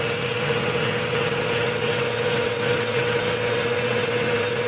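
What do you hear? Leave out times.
Vacuum cleaner running steadily with a Flowbee haircutter on its hose held to the head, cutting hair and sucking it up the hose: a steady whine over rushing suction noise.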